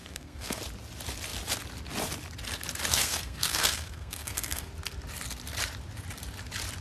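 Dry fallen leaves and forest litter crinkling and crackling as a hand pushes through them, in a run of irregular rustles that are loudest in the middle.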